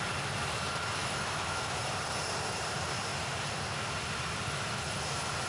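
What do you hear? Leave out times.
KC-135 Stratotanker jet engines (CFM F108 turbofans) running at taxi power: a steady engine noise with high-pitched whining tones.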